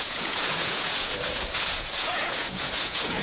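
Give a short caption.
Rustling and scraping of nylon webbing and a plastic poncho as a litter strap is pulled through its buckle and cinched tight, with a few sharp clicks and faint voices.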